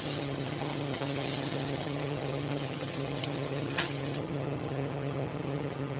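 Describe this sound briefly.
Diced meat sizzling in a nonstick frying pan while a plastic masher stirs it, over a steady low hum.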